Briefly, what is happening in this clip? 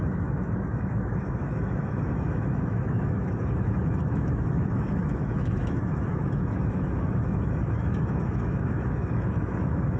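Steady road and engine noise heard from inside a moving vehicle.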